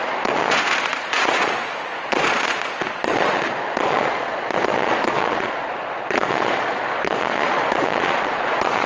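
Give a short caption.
A 216-shot consumer fireworks compound box (Monkey Madness) firing a dense, continuous barrage. Shots launch and burst in quick succession without a pause, mixed with the sputter of crackling stars.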